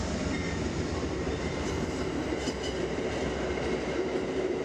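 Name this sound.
passenger train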